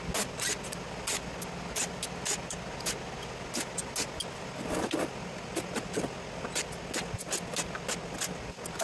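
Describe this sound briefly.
Sharp metal clicks and clanks of a steel drive chassis and its screws being handled on a workbench, with a few short whirring bursts from a DeWalt cordless driver backing out screws.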